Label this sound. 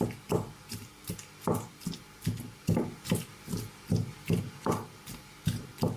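pestle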